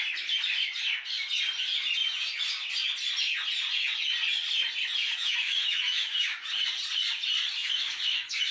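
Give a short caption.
A dense chorus of many birds chirping and calling all together.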